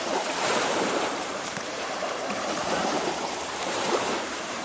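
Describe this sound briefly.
Sea waves washing onto the beach: a steady wash of water that swells and eases.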